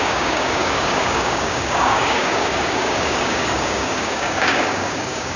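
Concept2 indoor rower's air-resistance flywheel spinning with a steady whoosh that swells with each drive stroke, about every two and a half seconds.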